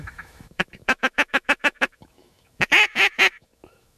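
Duck quacking: a quick run of about a dozen short quacks, then after a pause a louder run of five.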